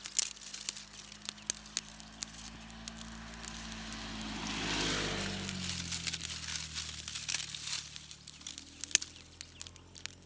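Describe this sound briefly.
Small wood campfire of thin sticks crackling, with sharp pops throughout.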